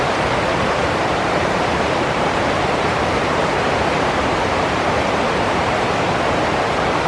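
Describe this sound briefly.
Rocky stream rushing and splashing over small cascades, a steady, unbroken rush of water.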